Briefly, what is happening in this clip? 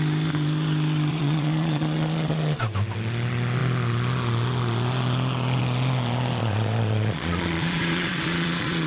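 Diesel farm tractor engines running flat out under full load while pulling a weight-transfer sled, each holding a steady note.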